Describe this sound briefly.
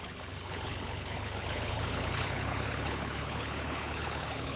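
Farm tractor's diesel engine running steadily as the tractor drives along a dirt track, its low note shifting slightly a few times, with wind noise on the microphone.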